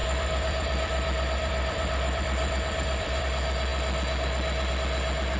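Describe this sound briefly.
Norfolk Southern freight train's diesel locomotives and cars running with a steady deep rumble and hum.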